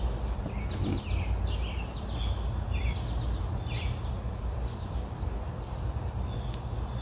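A low, fluctuating rumble of outdoor noise, with a small songbird chirping quick runs of short falling notes again and again in the background.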